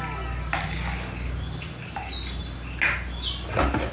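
Small birds chirping in the background, short high chirps repeating. Several light clicks and knocks of a spoon and plastic tableware, the loudest about three seconds in and again near the end as a plastic container is picked up.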